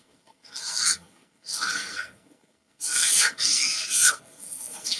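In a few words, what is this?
marker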